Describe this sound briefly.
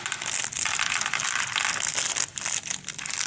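Foil-lined plastic candy wrappers crinkling and tearing as they are torn open by hand, continuing with a few short pauses.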